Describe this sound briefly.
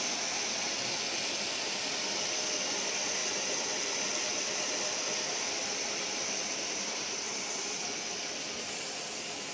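Roll grinder grinding the fluted surface of a steel corrugating roll under coolant.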